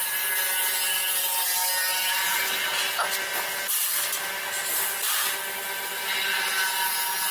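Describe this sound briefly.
Sheet-metal parts of a thresher being handled and fitted by hand.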